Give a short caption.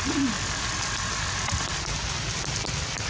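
Outdoor ambience: a steady hiss with about a dozen sharp, irregular clicks and taps.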